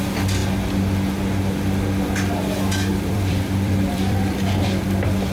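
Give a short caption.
A steady low mechanical hum, pulsing slightly, with a few scattered crackles and sharp ticks over it.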